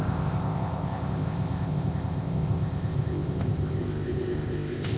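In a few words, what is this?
vehicle engine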